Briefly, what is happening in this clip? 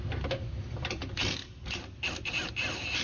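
Hand ratchet clicking as suspension bolts are worked loose, with clinks of tools and metal parts; a steady low hum sits underneath.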